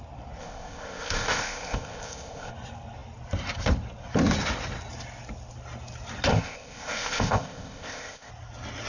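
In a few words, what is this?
feed trough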